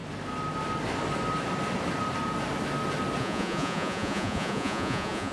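Forklift truck running as it lifts a pack of sawn timber off a chain conveyor, in loud, steady sawmill machinery noise. A steady high whine fades about three and a half seconds in. The noise starts and stops abruptly.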